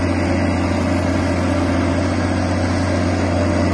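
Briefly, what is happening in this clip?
Volvo diesel engine of a 1993 Akerman EC420 tracked excavator idling with a steady low hum.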